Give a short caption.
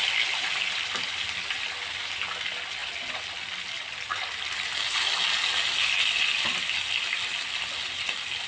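Rohu fish steaks sizzling in hot oil in a karahi.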